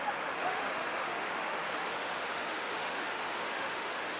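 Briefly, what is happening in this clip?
Steady street background noise: an even, unbroken rushing hiss with no distinct events.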